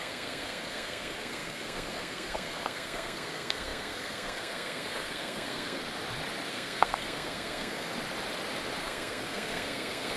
金崙溪, Liqiu, Jinfeng Township - Stream sound
Stream sound, Bird cry